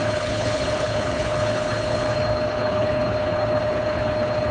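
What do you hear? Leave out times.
Gleason hypoid gear generator running under power with no gear being cut: a steady mechanical drone from its motors and drive with a constant mid-pitched whine.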